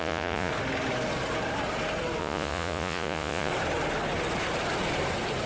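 Several Eurocopter EC120 Colibri helicopters hovering and manoeuvring low. Their rotors and turbine engines make a steady, dense wash of noise.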